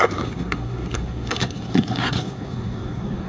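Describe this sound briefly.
Yellow latex balloon being squeezed and worked around a phone.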